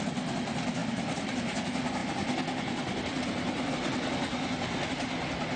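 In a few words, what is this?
steam train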